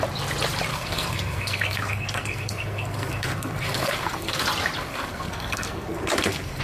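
Hands swishing food around in water in a stainless steel bowl, with irregular splashes, drips and small knocks against the metal. There is a sharper knock about six seconds in.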